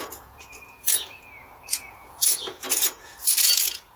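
Sharp metallic clinks and jangles of small metal tools or parts being handled, a handful spread over a few seconds, with the longest cluster near the end.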